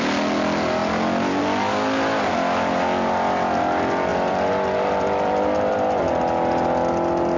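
Chevrolet pickup truck's drag-race engine launching off the line and revving hard down the strip, its pitch climbing steeply at first and then dropping and rising again at two upshifts, about two and six seconds in.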